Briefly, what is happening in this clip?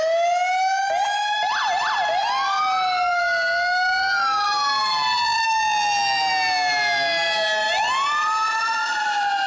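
Sirens of Burbank Fire Department's Engine 11 and Rescue 11 ambulance responding to a call. Two or more sirens wail together, their rising and falling tones crossing one another.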